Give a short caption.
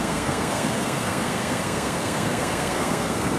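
Steady rushing of a river swollen with snowmelt, running fast over rapids.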